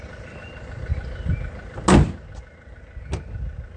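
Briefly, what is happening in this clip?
A BMW E31's bonnet being shut.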